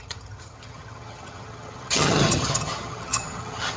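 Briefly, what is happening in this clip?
Metal tools clinking and knocking on a scooter's exposed belt drive and the workbench.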